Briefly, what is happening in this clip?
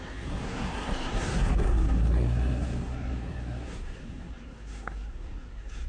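A motor vehicle driving past.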